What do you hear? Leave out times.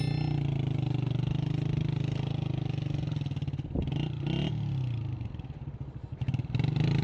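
Small motorcycle engine running steadily as the bike is ridden slowly over a rough, rocky trail. The note is unsettled.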